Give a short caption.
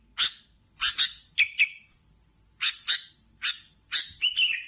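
Sooty-headed bulbul (kutilang) singing.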